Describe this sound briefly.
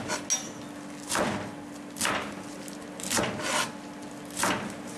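Chef's knife chopping leafy greens on a cutting board.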